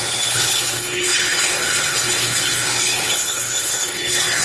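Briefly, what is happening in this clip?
Table saw running and cutting through a wooden blank pushed across a crosscut sled, a steady loud saw noise over the motor's low hum.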